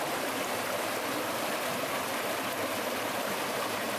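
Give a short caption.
Creek water rushing and splashing over rocks in small cascades, a steady, unbroken rush.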